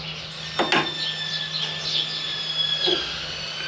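Light handling clicks of metal tools at a mini lathe, with one sharp click about a second in and softer ones later, over a steady low hum and faint high chirps.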